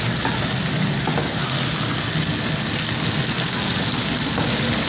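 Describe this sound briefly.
Pieces of brain frying in a tomato-onion masala in a pan, with a steady sizzle, while a spatula chops and stirs them, tapping the pan at irregular moments.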